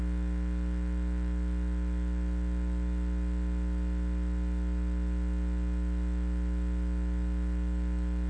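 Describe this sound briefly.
Steady electrical mains hum: a low buzz made of one fixed tone and a stack of evenly spaced overtones.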